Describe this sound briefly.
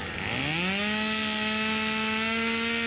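Chainsaw cutting through a fallen tree's trunk and limbs.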